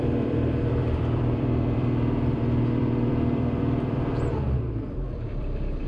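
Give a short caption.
Kioti DK40se tractor's diesel engine running fast and steady, heard from inside the tractor cab.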